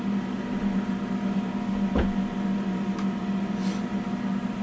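K40 CO2 laser cutter's fans and pumps running with the laser idle between cuts: a steady hum. A faint click comes about two seconds in and a short hiss just before four seconds.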